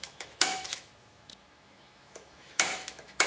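Center punch snapping into sheet metal clamped in a steel bench vise, marking rivet hole locations: four sharp metallic clicks, each with a short ring, two about a second apart near the start and two more near the end.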